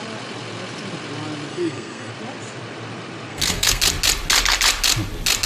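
Press cameras' shutters firing in rapid, overlapping clicks, about five a second, starting suddenly about two-thirds of the way in. Before that there is only a low background murmur of distant voices.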